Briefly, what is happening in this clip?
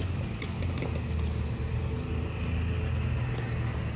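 Steady low outdoor rumble.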